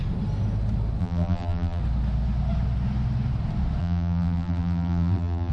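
Canal passenger boat's engine running with a loud, steady low drone, the note shifting slightly about three and a half seconds in.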